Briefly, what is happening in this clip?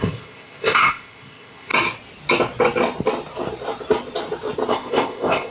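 Screwdriver turning a small screw out of the grille of a solid brass bulkhead light. A run of short, quick clicks and scrapes.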